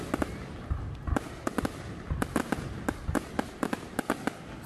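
Aerial fireworks display: shells bursting overhead in a steady run of sharp bangs and crackles, coming in rapid, irregular clusters.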